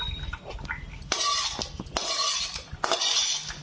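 Steel pot and spatula clinking and scraping against a perforated steel colander as blanched grated bottle gourd and its hot water are tipped in, with water splashing and draining through. Sharp knocks come all through, with short bursts of scraping and splashing.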